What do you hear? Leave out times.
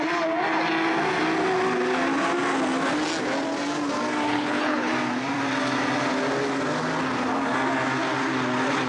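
Engines of a pack of modified sedan race cars running together on a dirt speedway: a continuous, steady engine drone, its several tones shifting in pitch now and then as the cars lap.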